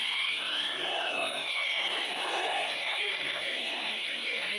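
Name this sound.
siren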